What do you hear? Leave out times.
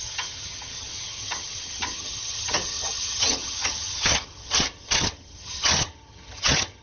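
Ryobi 18V 1/2-inch cordless impact wrench driving a truck's strut fasteners: a steady run.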